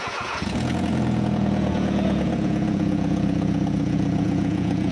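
Hyundai Creta petrol engine cranked by the starter and catching within about a second, then running steadily at idle. It runs with its upstream oxygen sensor removed, in a test for a catalytic converter the mechanic suspects is internally choked.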